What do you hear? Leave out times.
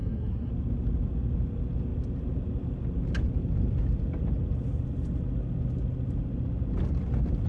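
A vehicle driving slowly on a dirt road: a steady low engine drone with tyre rumble on the unpaved surface, and a few sharp clicks.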